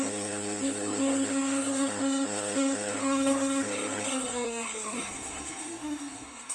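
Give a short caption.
Electric jointer running, its cutterhead loudly planing a wooden plank in three stretches of cutting as the board is fed across, to flatten and square its face. Between passes the motor hums on its own.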